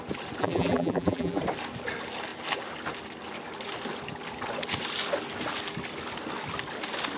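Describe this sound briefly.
Wind buffeting the microphone over water splashing and sloshing against a small boat's hull, swelling and easing in gusts.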